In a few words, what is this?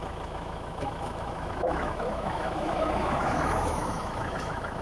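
jeep engine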